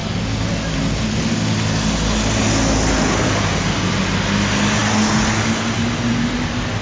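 City street traffic: a vehicle engine running steadily close by, with the hiss of traffic on the wet road swelling twice as vehicles pass.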